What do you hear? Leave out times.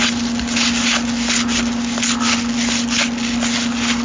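Cardboard baseball cards sliding and flicking against each other as they are thumbed off a stack one at a time.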